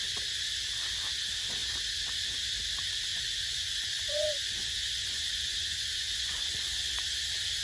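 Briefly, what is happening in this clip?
Steady, even high-pitched drone of an insect chorus in woodland.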